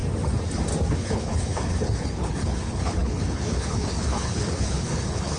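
Steady low rumble of an underground train in a deep station, with a few faint clicks.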